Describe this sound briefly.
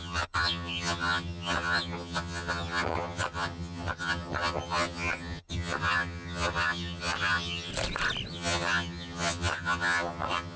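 Kitchen knife chopping red onion and green chillies on a wooden cutting board: quick, irregular blade strikes against the wood.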